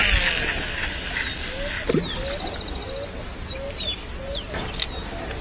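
Steady high-pitched insect drone with birds calling in short downward-sliding chirps. A sharp knock comes right at the start, with a couple of fainter clicks later.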